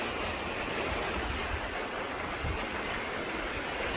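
Shallow seawater washing and lapping in small waves, a steady hiss.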